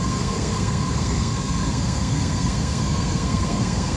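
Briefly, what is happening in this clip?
Steady cabin noise of an Airbus A321 airliner in descent, heard inside the cabin: a low rumble of engines and airflow with a thin, steady whine over it.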